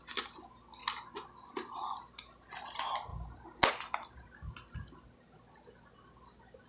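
Scissors cutting through a stiff clear plastic clamshell package, with irregular snips, crinkles and sharp snaps of the plastic; the loudest snap comes about three and a half seconds in.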